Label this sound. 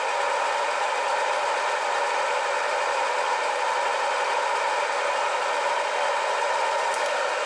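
milling machine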